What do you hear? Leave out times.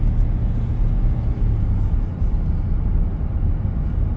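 Steady low rumble of a RAM pickup truck driving, heard from inside the cab.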